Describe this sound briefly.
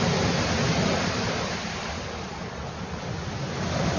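Black Sea waves breaking on a beach.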